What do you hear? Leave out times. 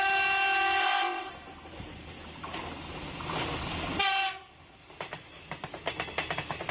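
Renfe Class 599 diesel multiple unit approaching and running past. A rumble grows.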